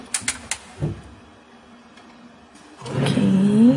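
A wooden drawer pulled open on its runners about three seconds in: a loud sliding rumble with a rising squeal that ends as the drawer stops. Before it come a few light clicks and a soft knock from hands on the wooden cabinet.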